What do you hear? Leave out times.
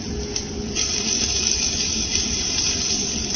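Spice-coated chena (elephant foot yam) pieces sizzling as they deep-fry in hot oil in a pot.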